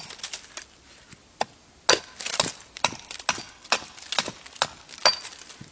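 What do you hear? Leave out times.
Small 600 g Urnieta forest axe chopping into a split piece of wood held upright on a stump, hewing it flat into a board.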